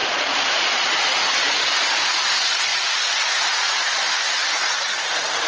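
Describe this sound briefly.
Lionel O gauge model train rolling along the layout track: a steady running whir and hiss of wheels and motor.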